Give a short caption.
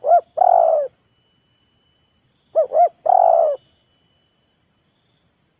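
Spotted dove cooing.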